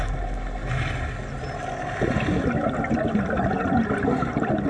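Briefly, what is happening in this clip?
Underwater scuba breathing heard through a GoPro's waterproof housing: a muffled rumble.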